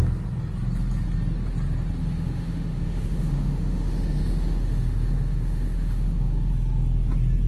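Perodua Viva hatchback idling, a steady low rumble.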